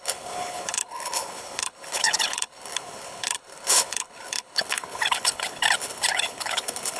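Chisel cutting a hasp mortise in a wooden chest lid: sharp separate taps about once a second as the edge is set down along the marked outline, then quick short scraping cuts as the waste is pared out over the last couple of seconds.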